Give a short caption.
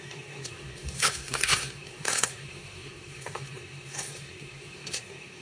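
Metal spatula scraping and prying a 3D-printed shoe insert off the printer's bed.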